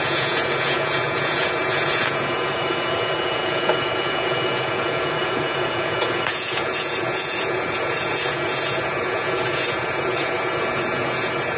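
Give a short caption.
TIG welding arc on steel chain links: a steady hiss with bursts of crackle that stop and start.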